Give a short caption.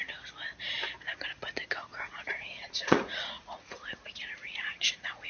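A young woman whispering close to the microphone, breathy speech that comes and goes in short phrases, with a few small handling clicks.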